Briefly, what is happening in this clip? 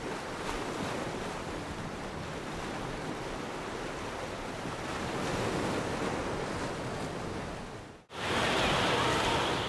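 Ocean surf, a steady wash of waves.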